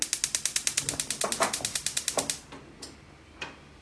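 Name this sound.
gas stove igniter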